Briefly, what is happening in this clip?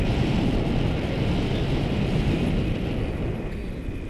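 Wind rushing over the camera microphone in flight under a tandem paraglider: a steady low rumble.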